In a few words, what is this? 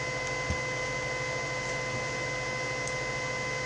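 electrical hum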